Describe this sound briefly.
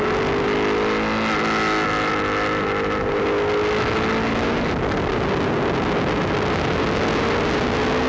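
KTM RC390's single-cylinder engine running hard, heard from on the bike, its pitch climbing and falling repeatedly as it accelerates down straights and slows for corners.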